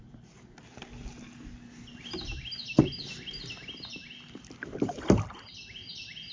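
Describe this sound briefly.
Kayak being paddled.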